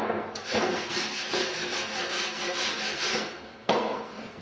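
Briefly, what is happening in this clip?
Small block plane shaving the wooden loom of a Greenland kayak paddle: a scraping hiss with each cut, in repeated strokes with uneven pauses between.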